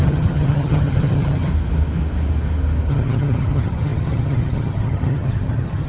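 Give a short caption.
Freight train rolling past and moving away, its steady rumble of steel wheels on rail fading steadily into the distance.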